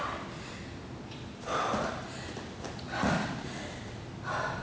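A woman breathing hard during jump squats, with a sharp exhale about every second and a half, and the soft thud of bare feet landing on a mat.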